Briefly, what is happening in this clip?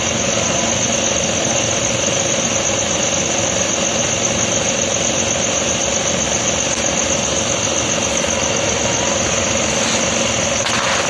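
Crickets trilling steadily at a high pitch, over a steady faint hum.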